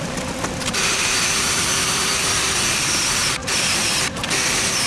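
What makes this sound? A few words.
angle grinder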